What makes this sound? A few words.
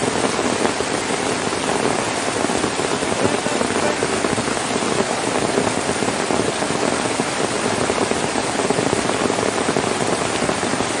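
rain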